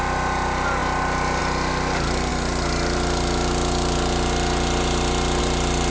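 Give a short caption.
Small gasoline engine of a PLOW GLS20 hydraulic log splitter running steadily while its hydraulic pump builds pressure on the ram's return stroke.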